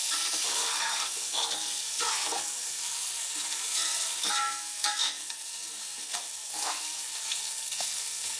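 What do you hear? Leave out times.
Mutton pieces frying in hot oil in an aluminium pot (the bhuna stage, browning the meat with onions and spices), stirred and scraped with a metal spoon. A steady sizzle runs under repeated scrapes and ringing clinks of metal on the pot, with two sharper knocks.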